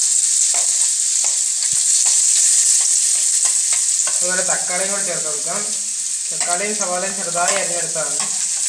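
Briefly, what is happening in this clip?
Chopped onions sizzling steadily in hot oil in an aluminium kadai, starting suddenly as they hit the pan.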